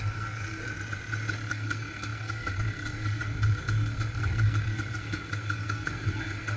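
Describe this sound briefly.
Dirt bike engine running steadily at low revs as the bike rides in and pulls up.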